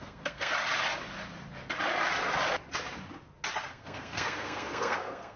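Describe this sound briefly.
Wet concrete being tipped onto a floor slab and spread with hoes.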